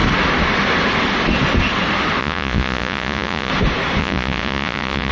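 Steady outdoor traffic noise, with a brief car horn toot at the start and several short low thumps.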